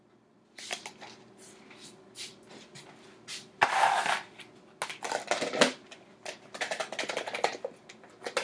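Plastic food containers being handled: a run of clicks, taps and short rattles starting about a second in, as seasoning mix is shaken from a plastic cup onto chicken pieces and the lidded container is shaken to coat them.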